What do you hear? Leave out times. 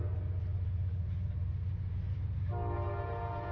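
Train passing with a steady low rumble, its horn sounding two long blasts of a several-note chord.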